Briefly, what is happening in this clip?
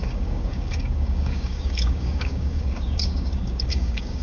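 A person chewing a mouthful of grilled chicken wrap, with scattered faint wet mouth clicks over a low steady hum. The chicken being chewed is tough and overcooked.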